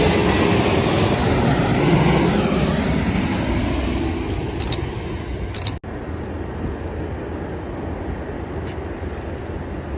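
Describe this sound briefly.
Jet airliner passing low overhead: its engine noise swells.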